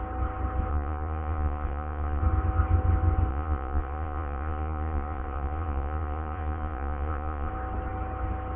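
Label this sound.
electrical hum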